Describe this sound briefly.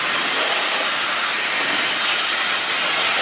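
Dyson Supersonic hair dryer running with its narrow concentrator nozzle fitted: a steady, hissing rush of air.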